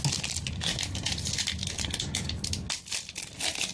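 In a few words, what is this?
booster pack wrapper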